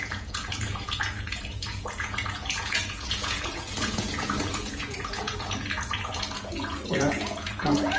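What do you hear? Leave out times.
Water splashing in short, irregular bursts as a black-capped lory bathes in a shallow dish, beating its wings in the water.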